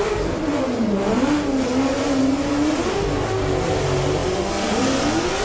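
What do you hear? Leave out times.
A car doing a burnout: its engine is held high in the revs, dipping and climbing again several times, while the tyres spin.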